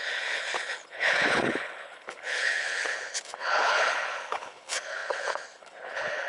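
A hiker's heavy, rhythmic breathing on a steep uphill climb, roughly one breath a second, with a few faint clicks of footsteps on loose stones.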